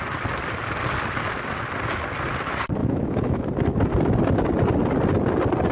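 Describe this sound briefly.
Wind rushing over the microphone and road noise from a moving car, heard through the open window.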